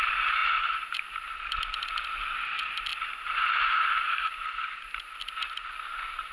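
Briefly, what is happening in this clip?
Skis sliding and carving on a groomed ski slope: a swishing snow noise that swells and fades again and again with the turns.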